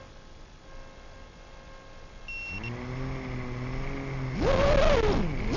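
Brushless motors of a 5-inch FPV racing quadcopter with three-blade props. A short beep comes about two and a half seconds in, and then the motors start spinning at a steady idle hum after arming. Around four and a half seconds in they throttle up loudly, and the whine rises and falls in pitch as the quad takes off.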